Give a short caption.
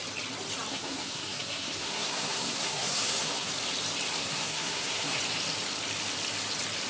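Steady sizzle and hiss of chicken and vegetables frying in a wok.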